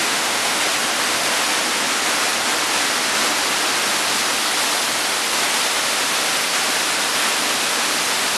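Tiered waterfall cascading down layered rock ledges into a pool: a steady, even rush of falling water.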